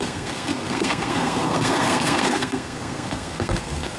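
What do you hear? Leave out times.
Clear plastic bags holding plastic model-kit runners crinkling and rustling as they are handled and turned over, in irregular spells with many sharp clicks.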